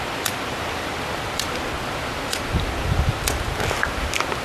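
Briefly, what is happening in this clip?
A hand-held lighter being struck again and again to light Vaseline-soaked cotton-ball fire starters.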